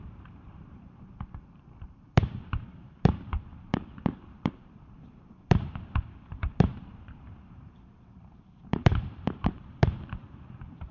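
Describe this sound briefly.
Aerial fireworks going off.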